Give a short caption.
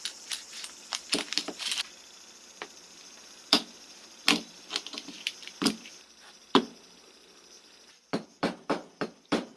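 Small metal parts and springs clicking and clinking on a workbench, some clinks ringing briefly.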